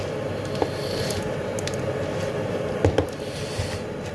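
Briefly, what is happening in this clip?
Hands squishing and kneading sausage meat into dry, crumbly stuffing mix in a plastic jug, with rustling crumbs and a few knocks against the jug, over a steady background hum.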